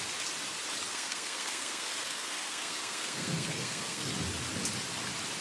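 Steady rain falling, an even hiss, with a low rumble a little past halfway through.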